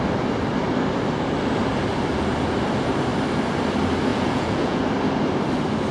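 Steady outdoor background noise, a low rumble with a hiss over it, unbroken and without distinct events.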